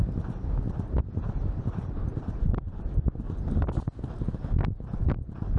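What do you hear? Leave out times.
Horse galloping on turf, its hoofbeats in a fast, steady rhythm, heard from the saddle with heavy wind noise on the microphone.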